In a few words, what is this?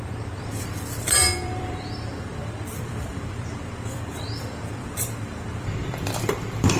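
cutlery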